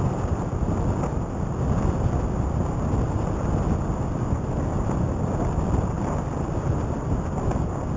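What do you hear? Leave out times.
Wind rushing over the microphone of a camera riding on a flying model plane: a loud, steady, gusty rumble.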